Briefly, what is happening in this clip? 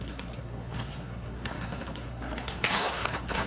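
Thick plastic sheeting crinkling and rustling as it is handled and tape is pressed down along a seam over it, with irregular small crackles and a louder rustle a little before the midpoint.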